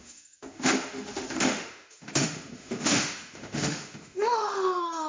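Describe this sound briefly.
Plastic refrigerator drawers being pulled open, slid shut and rummaged through, with a string of sharp knocks and clatters.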